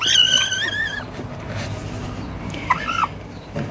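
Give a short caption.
Broody Serama hen on her nest giving grumpy calls as a hand reaches under her.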